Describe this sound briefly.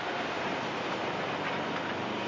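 Sawmill conveyor machinery running with a steady, loud mechanical rumble and rattle, with a few short knocks of boards.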